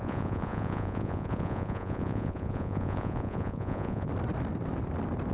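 Loud, steady wind buffeting on a microphone held out of a moving Indian Railways express coach, over the low rumble of the train running at speed.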